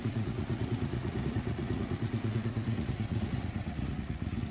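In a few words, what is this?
motorcycle engine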